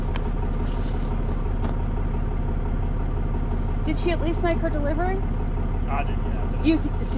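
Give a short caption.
Tow truck engine idling steadily.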